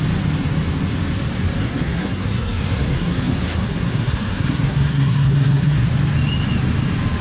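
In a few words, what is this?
traffic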